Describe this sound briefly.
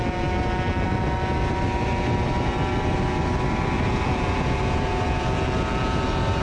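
Motorcycle engine running at highway speed under heavy wind rush on the microphone.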